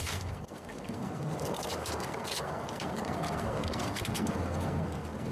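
Dry fallen leaves rustling and crackling under a hand clearing the forest floor, a quick flurry of crackles first and then softer rustling with scattered light taps.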